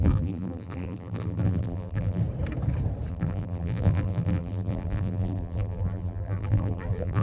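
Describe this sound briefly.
Water sloshing and splashing around a moving pedal boat, with a steady, uneven low rumble of wind on the microphone and scattered small knocks.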